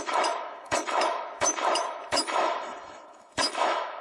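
Ruger LCP II .22 LR pistol firing six shots: four evenly spaced about 0.7 s apart, then a pause of about a second and two more. Each crack trails off in a short ringing echo.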